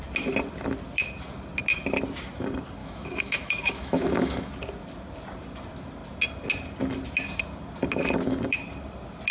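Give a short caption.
Metal spoon stirring water and garnet sand in a glass jar, clinking sharply and irregularly against the glass, with soft swishing of water and sand between the clinks.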